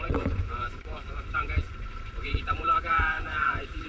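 People talking, with a steady low wind rumble on the microphone underneath.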